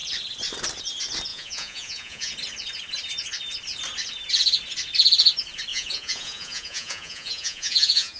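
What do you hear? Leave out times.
Several domestic canaries chirping and singing in a cage: a busy stream of short high chirps.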